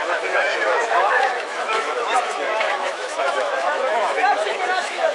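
Crowd of teenagers chattering, many voices talking over one another with no one speaker standing out.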